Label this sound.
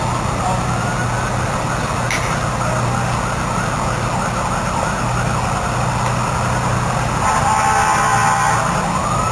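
siren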